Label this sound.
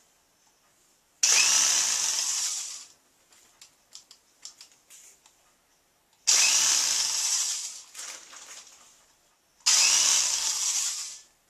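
power drill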